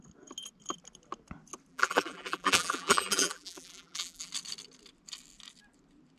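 Hard plastic fishing lures and their metal hooks clicking and rattling against each other and the plastic trays of a tackle box as they are rummaged through and picked out. The clicks come in several short clusters.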